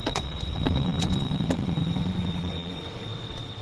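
Cessna 310's twin piston engines idling low and dying away, with a few sharp clicks and a steady high whine over them.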